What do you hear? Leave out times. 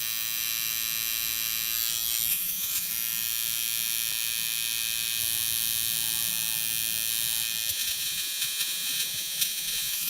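Tattoo machine buzzing steadily as the needle works ink into the skin of a forearm.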